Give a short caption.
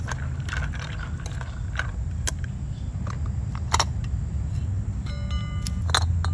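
Metal clinks, taps and light scrapes of a small canister gas stove being handled and fitted to its fuel canister.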